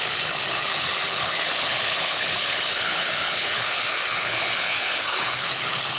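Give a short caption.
Poulan 3.5 hp corded electric chainsaw with skip chain.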